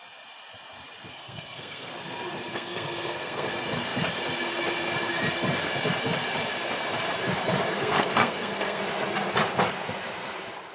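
Electric multiple-unit passenger train rolling past, growing louder as it comes near, with a steady whine and rumble from the running gear. Two pairs of sharp wheel clicks over a rail joint sound near the end, then the train fades quickly as its last car goes by.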